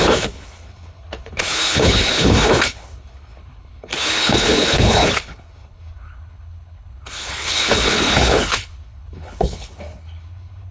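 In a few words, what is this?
electric drill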